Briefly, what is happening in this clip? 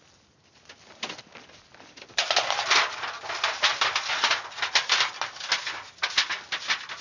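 Rustling and crinkling of gear being handled.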